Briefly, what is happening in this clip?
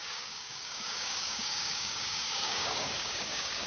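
Pressure-washer water jet spraying against a car's bodywork, wheel and wet pavement.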